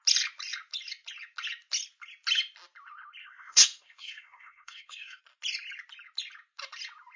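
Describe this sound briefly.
Budgerigars warbling and chattering without a break, laced with many short, sharp chirps and squawks.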